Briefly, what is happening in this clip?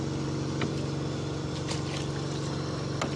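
Air compressor engine running with a steady, even hum, feeding air to lift bags under a sunken sailboat.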